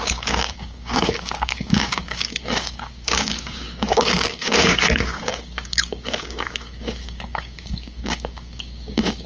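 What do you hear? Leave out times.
Protein granola cereal with banana being stirred and eaten with a wooden spoon from a glass mug: scattered crunching, chewing and spoon clicks.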